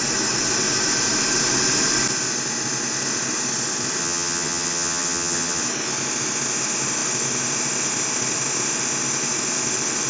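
Hot air rework station blowing a steady hiss of air through its nozzle onto a small surface-mount capacitor, reflowing the solder on its pads.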